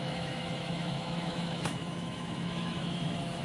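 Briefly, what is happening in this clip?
iRobot Roomba i7 robot vacuum running on carpet: a steady, quiet hum of its motors and brushes.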